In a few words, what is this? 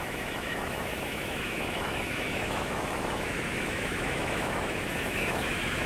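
traffic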